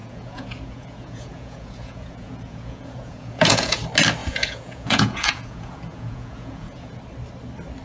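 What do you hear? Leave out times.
Scissors and hands working a corduroy velvet ribbon bow, with faint snips and handling clicks.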